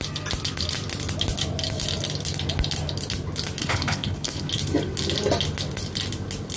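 Whole black mustard seeds frying in hot mustard oil in a kadai, a steady sizzle full of tiny crackles as the tempering seeds start to splutter.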